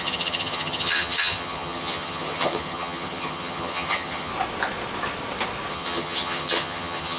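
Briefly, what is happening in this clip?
Eating sounds from someone chewing seafood by hand: scattered sharp clicks and smacks.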